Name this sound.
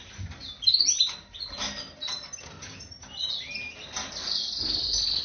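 canary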